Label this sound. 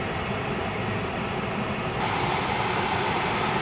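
car interior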